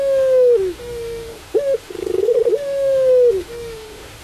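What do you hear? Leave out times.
Puter pelung dove, a domestic Barbary dove kept for its coo, giving its coo over and over.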